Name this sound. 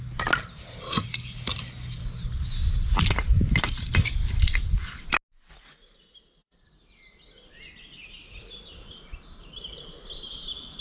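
hatchet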